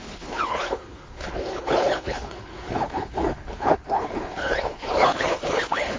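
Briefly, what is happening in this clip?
Wet scrub sponge rubbing back and forth over a tire sidewall lathered with foaming degreaser: a run of repeated scrubbing strokes, with a few short squeaks.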